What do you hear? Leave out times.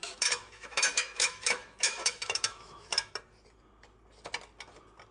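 Ratchet wrench clicking in quick runs, tightening the nuts on metal pipe straps that clamp a PVC pipe to steel strut channel.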